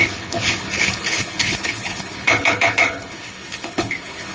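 Wooden spatula scraping and knocking on an iron griddle, turning dry-roasting chana dal, rice and urad dal, with a quick cluster of ringing clinks about two and a half seconds in.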